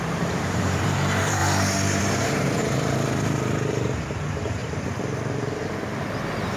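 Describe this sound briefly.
Street traffic: motorcycles and trucks passing with engines running, swelling and fading as each goes by.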